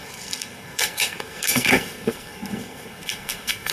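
Scissors snipping through a small piece of paper: a few sharp cuts between about one and two seconds in, the last the loudest, then a run of faint clicks near the end.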